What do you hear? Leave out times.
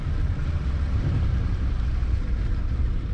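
Steady low rumble of a car's engine and tyres on a wet, slushy street, heard from inside the cabin.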